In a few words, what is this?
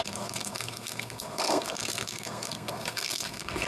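plastic bag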